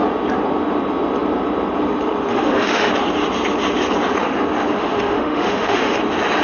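Close-up eating sounds of someone tearing and chewing soft French bread, small wet clicks of the mouth, over a steady background hum. A brief louder noise comes about two and a half seconds in.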